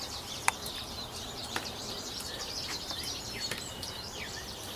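Songbirds singing and chirping in the background, a busy scatter of short, high calls, with two sharp ticks in the first two seconds.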